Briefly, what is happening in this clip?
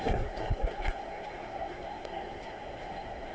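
Underwater pool ambience heard from below the surface.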